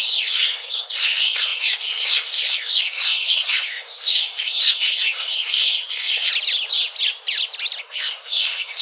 Sound effects > Animals
birds sparrows 2
Sparrow bird singing
nature, birds, nuthatch